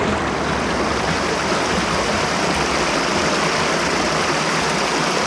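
Mountain stream rushing and splashing over rocks in small cascades, a steady rush of water that cuts off abruptly near the end.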